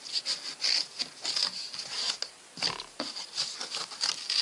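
Scissors cutting through corrugated cardboard: an irregular series of short crunching snips, with a brief pause a little past two seconds in.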